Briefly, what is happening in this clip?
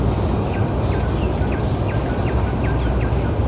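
Wind buffeting the microphone in a steady low rumble, with many short high ticks scattered irregularly through it.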